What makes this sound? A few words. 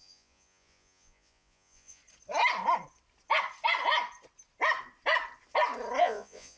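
dog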